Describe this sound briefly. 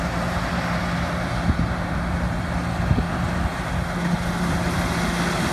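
Fendt 6335 C combine harvester at work harvesting, its engine and threshing gear running with a steady hum.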